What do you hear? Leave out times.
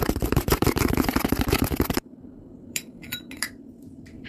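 Hands handling small diorama pieces.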